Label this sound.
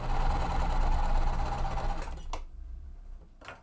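sewing machine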